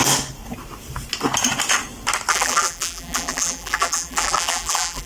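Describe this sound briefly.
Sharp plastic clicks and rattles of an Aiwa HS-F07 cassette Walkman being handled, its cassette door opened and shut.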